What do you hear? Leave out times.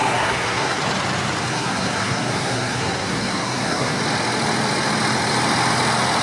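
Vintage farm tractor engines running as a line of tractors drives past one after another.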